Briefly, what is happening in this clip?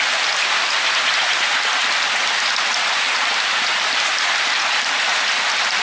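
A steady, even hiss with faint scattered ticks, like falling rain.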